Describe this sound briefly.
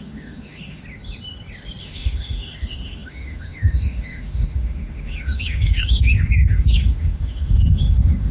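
Several birds chirping and singing over one another, with a steady, fast, high-pitched insect trill underneath.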